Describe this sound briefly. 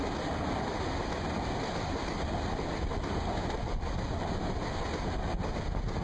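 WAP4 electric locomotive's horn sounding: two short blasts.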